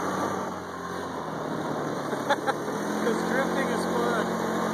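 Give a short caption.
A quad (ATV) engine running under throttle while it is ridden through snow.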